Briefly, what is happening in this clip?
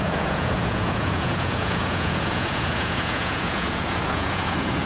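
Steady rushing of floodwater in a rain-soaked street, with water gushing up out of storm drains.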